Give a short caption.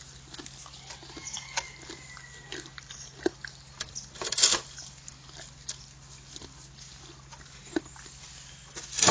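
Donkey gnawing on a wooden fence rail: its teeth scrape and crunch on the wood in small irregular clicks, with a few sharp, louder cracks.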